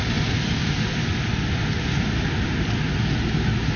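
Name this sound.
ocean surf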